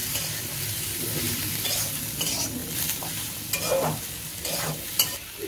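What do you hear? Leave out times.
Soya chunks, potatoes and peas frying in oil in an iron kadai, sizzling while a metal spatula stirs and scrapes the pan.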